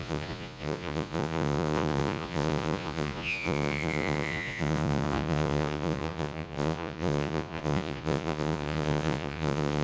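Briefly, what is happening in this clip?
Fireworks display going off continuously: a dense run of bangs and crackling from shells, mines and comets, with several short whistles falling in pitch over it.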